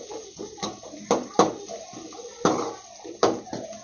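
Metal ladle stirring onions and green chillies in a metal kadai, clinking sharply against the pan about six times, over the steady sizzle of them frying in oil.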